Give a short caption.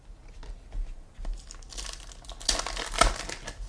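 Trading cards being handled and shuffled in the hands.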